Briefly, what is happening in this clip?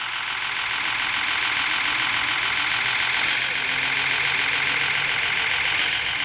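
Simulated diesel truck engine sound from an RC truck's Servonaut SM3 sound module, played through its small onboard speaker. It runs continuously and rises and falls in pitch and loudness with the throttle, dipping quieter a few times.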